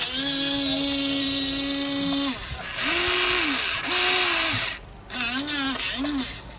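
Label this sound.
RC excavator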